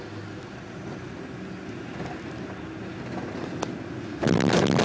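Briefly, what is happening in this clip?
POMA gondola cabin's grip running over the sheave train of a support tower, heard from inside the cabin.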